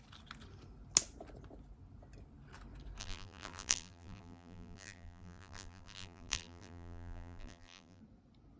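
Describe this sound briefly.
Fresh magnolia petals handled and packed by hand into a glass jar: faint rustling with scattered sharp clicks and taps.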